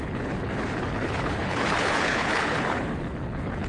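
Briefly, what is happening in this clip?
Loud, steady wind noise from air rushing past the onboard camera's microphone on a Masterline Preacherman RC glider in flight.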